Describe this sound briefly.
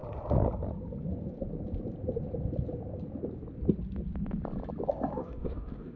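Muffled underwater sound picked up by a submerged camera: water movement and bubbling, with scattered knocks.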